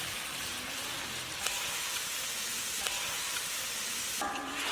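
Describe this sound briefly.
Chicken pieces with spring onion and curry leaves sizzling in hot oil in a black wok, stirred and tossed with a metal spatula.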